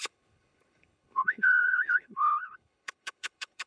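A person calling a puppy: a short shushing hiss, then a warbling whistle that wavers up and down in pitch, then a rapid run of mouth clicks.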